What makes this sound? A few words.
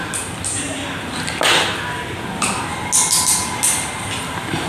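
tap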